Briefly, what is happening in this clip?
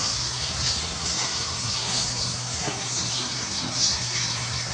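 Steady rain falling on leaves and gravel, with water streaming off a roof edge and a steady low rumble underneath. Birds chirp briefly and repeatedly over the rain.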